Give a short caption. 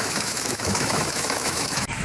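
Steady rushing noise of wind and sea water aboard a fishing boat at sea, with no clear single event.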